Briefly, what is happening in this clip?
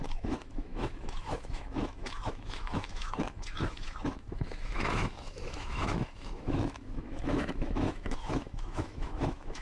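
Biting and chewing a slab of porous freezer-frost foam ice, close to the microphone: many quick, irregular crunches one after another.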